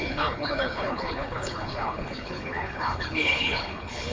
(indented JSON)
{
  "title": "Fangbang Road, Shanghai - walking in the street",
  "date": "2013-11-25 14:37:00",
  "description": "Line through a variety of shops, Traffic Sound, Walking inside the old neighborhoods, Binaural recording, Zoom H6+ Soundman OKM II",
  "latitude": "31.23",
  "longitude": "121.49",
  "altitude": "8",
  "timezone": "Asia/Shanghai"
}